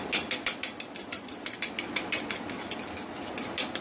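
A fork beating an egg in a ceramic bowl, its tines clicking against the bowl in quick runs of sharp taps.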